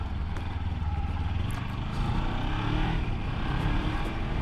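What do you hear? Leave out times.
Kawasaki Ninja 300's parallel-twin engine running as the bike is ridden at low speed.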